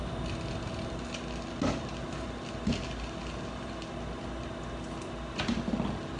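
Kitchen handling sounds over a steady hum: two sharp knocks about a second apart, then a short soft clatter as banana pieces go into a plastic blender cup.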